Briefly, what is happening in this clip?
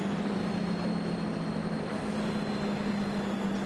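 Volvo B10BLE bus heard from inside while driving.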